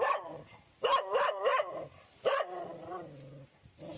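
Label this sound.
dog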